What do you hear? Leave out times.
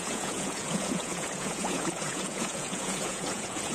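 Shallow river rushing over rocks: a steady, even rush of white water.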